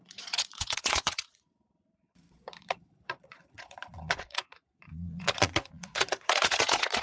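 Hard plastic cracking and snapping as it is crushed under a car tyre, in three bursts of sharp cracks. A low engine hum runs beneath the later bursts.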